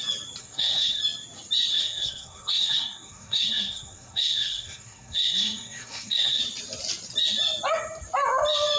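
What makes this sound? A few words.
dog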